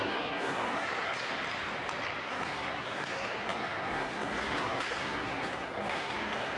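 Ice hockey play in a rink: a steady scrape and hiss of skates on the ice, with frequent sharp clacks and knocks of sticks and puck and the odd thud.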